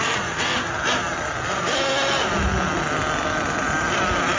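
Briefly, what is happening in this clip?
Traxxas T-Maxx nitro RC monster truck's .28 nitro engine running as the truck is driven.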